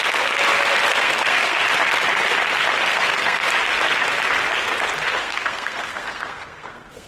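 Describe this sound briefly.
An audience applauding in an auditorium.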